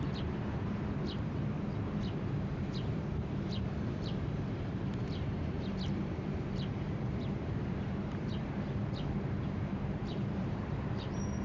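Norfolk Southern freight train of tank cars rolling past, a steady low rumble of wheels on rail. A short, high, falling chirp repeats about every half second over it.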